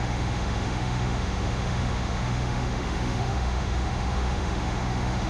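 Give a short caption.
Delta-wing trike's engine and propeller idling steadily, a constant low hum with no change in pitch.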